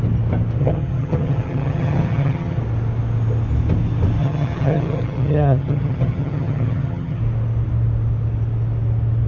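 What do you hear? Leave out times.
Heavy diesel engine idling with a steady low drone.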